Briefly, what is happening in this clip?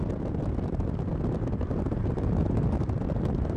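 Covered hopper cars of a freight train rolling past on the rails, with heavy wind buffeting the microphone.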